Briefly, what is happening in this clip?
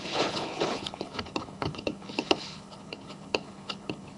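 Small plastic scraper working a vinyl stencil down onto a plastic disc to press out air bubbles at the edges.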